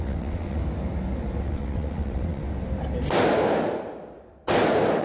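Two shots from a Glock 19 9mm pistol in a folding full-concealment frame, about a second and a half apart, a little over two and a half seconds in. Each shot rings out and fades over about a second.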